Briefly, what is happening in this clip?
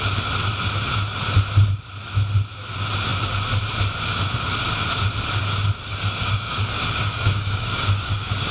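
Steady road and tyre noise of a car cruising on a highway, with a constant low hum underneath.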